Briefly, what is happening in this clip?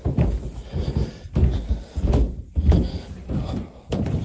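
Footsteps going down a carpeted staircase: a dull thump at each step, about a dozen in a steady rhythm.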